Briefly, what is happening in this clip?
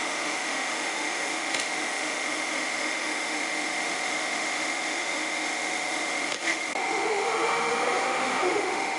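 Wood chisel splitting chips off a turned wooden sphere.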